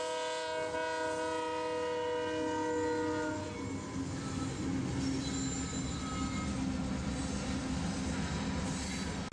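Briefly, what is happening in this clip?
Diesel locomotive air horn of an approaching coal train sounding the grade-crossing signal, a chord of several tones.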